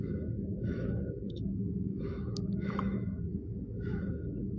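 Steady low hum under about five soft, short breath-like puffs, with one faint click about halfway through.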